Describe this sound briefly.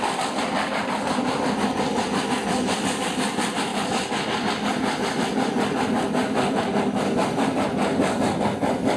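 Snowdon Mountain Railway steam rack locomotive No. 2 Enid working uphill into the summit station, its exhaust beating rapidly over the running noise of the train.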